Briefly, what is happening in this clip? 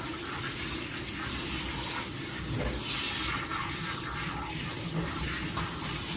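Handheld shower sprayer running steadily, water spraying onto a wet puppy's coat and splashing into a grooming tub.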